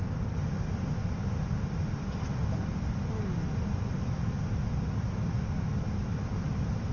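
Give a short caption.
Steady flight-deck noise inside an Airbus A320 during descent: an even, deep noise of airflow and engines with a fainter hiss above it.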